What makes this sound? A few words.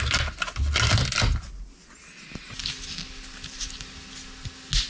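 pop-it toy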